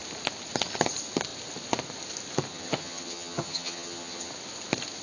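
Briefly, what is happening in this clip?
Steady rain falling on leaves and a wet paved path, with irregular sharp taps of drops throughout.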